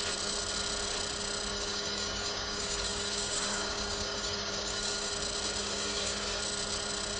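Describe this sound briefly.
Steady electrical hum made of several fixed pitches, with faint short strokes now and then as a detangling brush is pulled through hair.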